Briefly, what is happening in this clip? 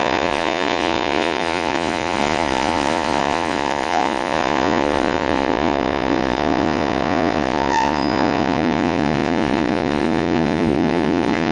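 JR West KiHa 47 diesel railcars pulling into the platform and slowing to a stop, with the diesel engines and the wheels on the rails rumbling and growing louder as the cars pass close.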